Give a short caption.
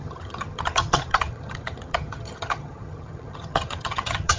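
Typing on a computer keyboard.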